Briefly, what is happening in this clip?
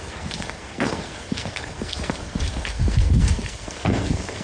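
Footsteps of several people walking on wet paving, a run of short shoe scuffs and knocks.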